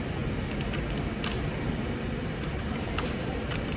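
Steady low background rumble of room noise, with a few faint light clicks.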